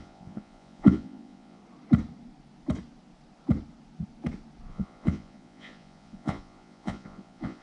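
An ice spud chipping at pond ice: a steady run of sharp strikes, a little faster than one a second.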